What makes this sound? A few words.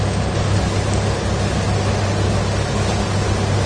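hum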